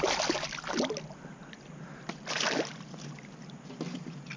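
Lake water sloshing and splashing at a rocky shoreline as a hand moves at the surface, in short noisy bursts near the start and again about two and a half seconds in.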